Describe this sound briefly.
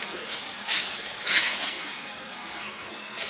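Insects shrilling in a steady, high-pitched drone.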